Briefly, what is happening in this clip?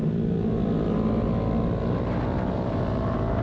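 Honda CBR250RR motorcycle engine running at road speed, its note rising and falling as the throttle opens and closes, with wind on the microphone.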